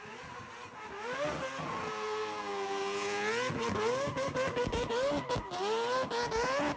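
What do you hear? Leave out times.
Drift cars' engines revving hard up and down over and over while they slide and spin donuts, with tyre squeal and skidding.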